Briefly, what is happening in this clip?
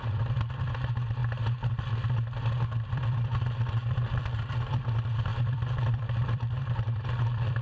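Iceboat sailing at speed across lake ice: a steady, loud low rumble of the runners on the ice, mixed with wind noise on the hull-mounted camera.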